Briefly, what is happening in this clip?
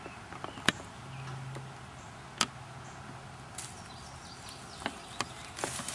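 Scattered sharp knocks and clicks of wood being handled as the sawn-open log and its comb are worked on.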